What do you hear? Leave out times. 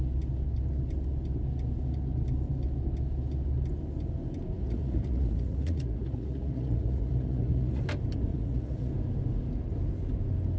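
Steady low engine and road rumble heard from inside a vehicle cabin while driving at town speed, with a few light clicks here and there.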